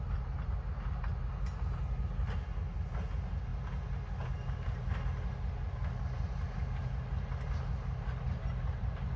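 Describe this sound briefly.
Diesel locomotive pulling passenger cars along the track, its engine running steadily with the wheels clicking on the rails.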